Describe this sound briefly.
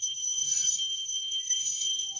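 A steady high-pitched tone with a fainter one an octave above it, over faint scattered rustling.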